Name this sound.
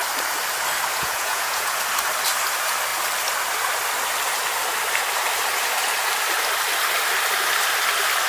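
stream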